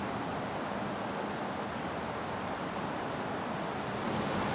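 High, thin call notes of a small songbird: about six short chips roughly half a second apart, over a steady faint hiss of woodland ambience.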